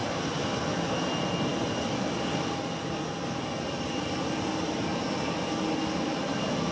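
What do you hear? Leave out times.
Airbus A320 twin jet engines at takeoff thrust, a loud, steady rushing noise with a faint steady whine in it, through the takeoff roll, lift-off and climb-out.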